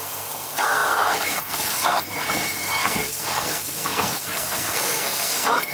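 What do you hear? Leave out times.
Hot water extraction carpet wand pulled across carpet in strokes: the steady suction hiss of the vacuum drawing water back up, with scattered short clicks.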